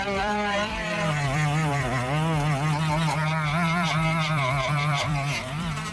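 Small pen-style rotary tool spinning a red buffing wheel against a grey resin 3D-printed part, polishing it. The motor whine wavers in pitch and drops lower about half a second in, then holds there until it eases off near the end.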